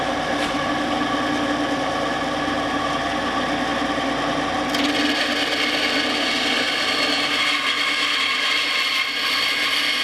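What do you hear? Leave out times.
Skil benchtop bandsaw running, its motor humming steadily.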